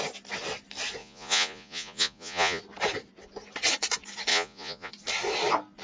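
Wet slurping and smacking as long tteokbokki rice cakes coated in thick spicy sauce are sucked into the mouth and chewed. It comes as a run of short, noisy slurps, one after another.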